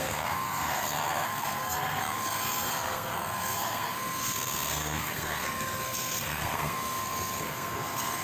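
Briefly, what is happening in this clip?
Baorun P2 electric pet clipper running with a steady, quiet buzz as it shaves a Yorkshire terrier's coat.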